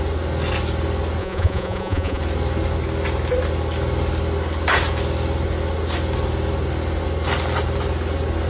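Foil wrapper of a cream cheese block crinkling a few times as it is peeled open, loudest a little past halfway, over a steady low hum.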